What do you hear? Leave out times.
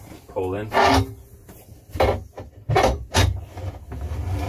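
Knocks, clunks and rubbing of a trailer dinette table being handled, as the tabletop is tilted and its two stainless-steel legs are fitted into floor-mounted pedestal bases. The knocks come irregularly throughout.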